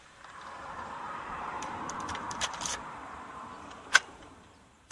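A rushing noise that swells and fades over about four seconds, then two sharp clicks near the end as the ignition key is handled at the steering column of a Mitsubishi Fuso Super Great truck cab, before the engine is started.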